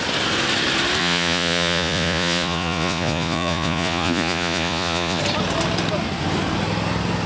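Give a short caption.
ATV engines running steadily, mixed with people talking.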